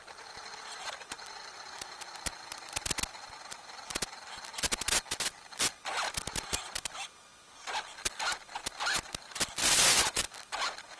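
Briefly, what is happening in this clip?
A radio-controlled 4x4 Slash VXL truck's brushless electric motor and drivetrain whining, the pitch rising and falling with the throttle. Many sharp clicks and crackles run through it.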